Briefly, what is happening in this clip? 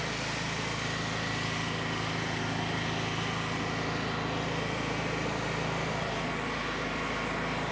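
Board edger running at a steady pitch while a board is fed through and its edges are sawn off.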